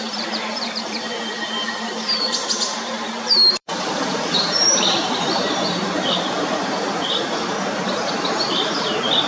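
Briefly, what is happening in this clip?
Breeze rustling through tree leaves as a steady hiss.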